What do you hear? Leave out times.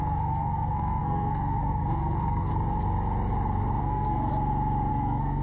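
A steady motor drone with a constant hum that holds the same pitch throughout, and a few faint sharp clicks.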